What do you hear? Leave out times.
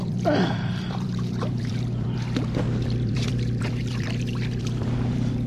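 Water splashing and sloshing as a landing net is worked through shallow river water, with scattered knocks and splashes, over a steady low hum.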